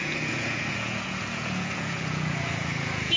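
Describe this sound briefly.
A motor vehicle passing.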